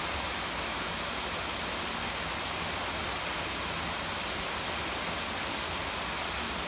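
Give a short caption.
Steady, unchanging rush of falling water: rain coming down on a garden together with a small cascading garden waterfall.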